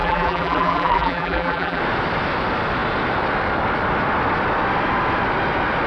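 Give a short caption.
Electric motor and propeller of a low-flying radio-controlled model aircraft.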